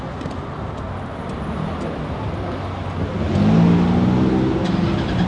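City street traffic noise from passing cars. About three and a half seconds in, a louder vehicle engine swells and passes.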